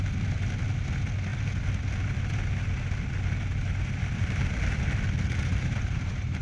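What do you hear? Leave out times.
Cruiser motorcycle engine running steadily at road speed, a constant low drone with an even level and no change in pace.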